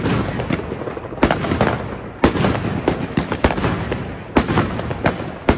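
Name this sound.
fireworks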